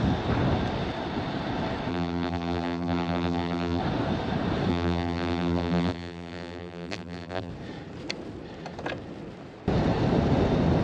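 Steady wind and road noise on a bicycle-mounted camera while riding. About six seconds in, the noise drops sharply for a few seconds to a quieter stretch with a few sharp clicks, then returns suddenly at the same level as before.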